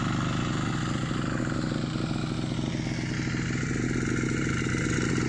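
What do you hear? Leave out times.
Kubota TL 800 two-wheel hand tractor's single-cylinder diesel engine running steadily under load. It is dragging a wooden levelling board through shallow paddy mud, and its pitch and loudness swell and ease a little as it works.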